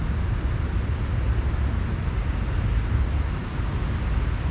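Steady low outdoor rumble of background noise, with a faint steady high-pitched tone over it and a brief high chirp near the end.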